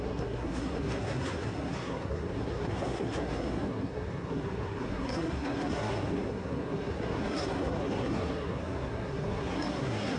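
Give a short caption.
CN freight train rolling past: a steady rumble of steel wheels on rail with clickety-clack as the wheels cross rail joints.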